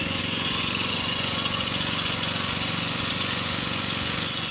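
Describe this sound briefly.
Electric angle grinder with a cutting disc running with a steady hum.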